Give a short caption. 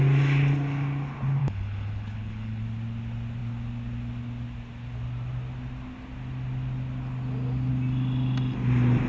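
Dodge SRT Viper's V10 engine running at speed as the car drives past, its steady note swelling and fading several times.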